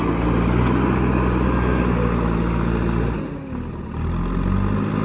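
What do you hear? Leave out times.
JCB 3DX backhoe loader's diesel engine working hard, its pitch rising and falling again and again as the throttle is opened and eased. The sound drops out for a moment several times.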